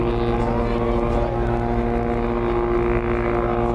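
A Cunard liner's ship horn sounding one long, steady, deep blast.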